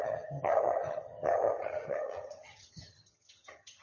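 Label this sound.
dog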